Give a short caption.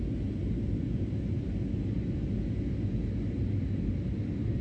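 Steady cabin noise inside an Airbus A320-family jet airliner in flight: the engines and rushing air make a constant low rumble that does not change, with faint steady hum tones above it.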